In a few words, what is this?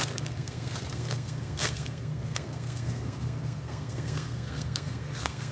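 clothing handling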